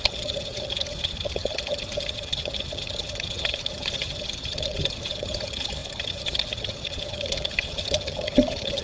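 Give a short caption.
Underwater sound picked up by a GoPro in its waterproof housing: a steady, muffled wash with a constant hum and many faint, scattered clicks.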